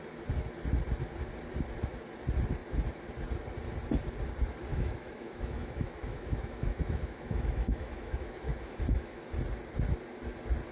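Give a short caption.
Irregular soft low thumps as a large single-cut aluminium carbide burr is pressed again and again by hand into soft clay on a padded notebook, stamping a texture into it. The burr is not spinning: there is no grinder whine.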